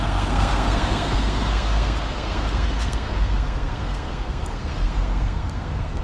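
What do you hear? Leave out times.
Street traffic on wet asphalt.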